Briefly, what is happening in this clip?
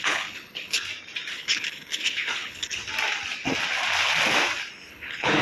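Plastic courier mailer and clear plastic bag crinkling and rustling irregularly as the package is torn open and the bagged T-shirt is pulled out.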